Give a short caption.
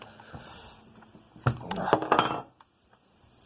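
Metal clinks and scrapes of a combination spanner's socket working a STIHL MS 194 T chainsaw's bar nut as the nut is turned and tightened.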